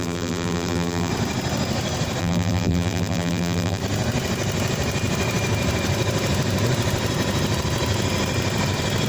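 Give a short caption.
2004 Toyota Kijang Kapsul engine idling steadily, heard close up in the open engine bay.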